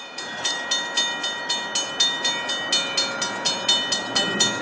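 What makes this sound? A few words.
crossing bell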